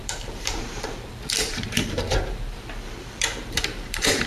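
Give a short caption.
Plastic UpLULA magazine loader clicking and clacking as .380 cartridges are dropped in and pressed down one by one into a double-stack pistol magazine. The sharp clicks come at irregular spacing, at times several in quick succession.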